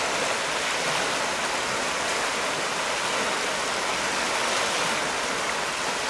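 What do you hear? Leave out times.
The River Stour in flood, fast floodwater rushing and churning in broken waves: a steady, even rush of water.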